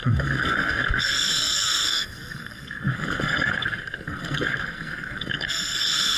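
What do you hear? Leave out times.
Scuba diver's regulator breathing heard underwater.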